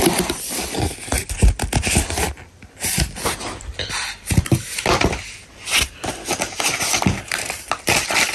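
Paper and cardboard packaging from a MacBook Pro box being handled: irregular rustling and crinkling with scattered sharp clicks and soft knocks, one sharper knock a little past the middle.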